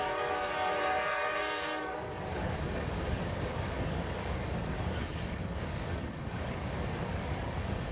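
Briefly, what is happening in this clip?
Nathan air chime horn on the lead diesel locomotive sounding repeated long blasts with short breaks.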